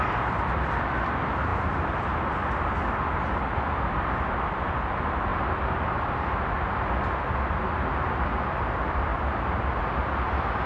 Soundscapes > Urban
Urban City Ambience (Highway, Plane overhead)
cars driving past a nearby highway, a plane flies overhead to a major airport.
cars, city, field-recording, highway, road, street, traffic